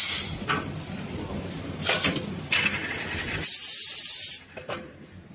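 Automatic bowl filling and sealing machine running, its pneumatic cylinders and valves letting out short hisses of compressed air over a low machine rumble. One longer, louder hiss comes just before the middle and cuts off suddenly, after which the machine sound drops much quieter.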